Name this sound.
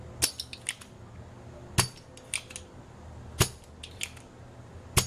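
hand tools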